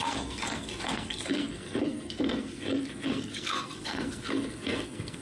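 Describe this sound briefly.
Hard clear ice cubes being bitten and chewed close to the microphone.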